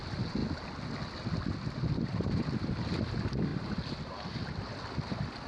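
Wind buffeting the microphone in uneven gusts over the steady rush of water past the hull of a small sailboat under way.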